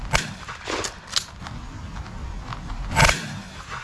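Two shots from a Winchester SXP pump-action 12-gauge shotgun, about three seconds apart, with two lighter clacks between them as the pump slide is worked back and forward to chamber the next shell.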